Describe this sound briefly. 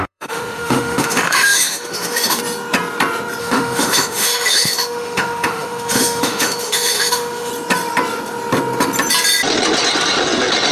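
Steel chain links clanking and clinking at a chain-forming machine, with a steady machine hum under dense irregular knocks.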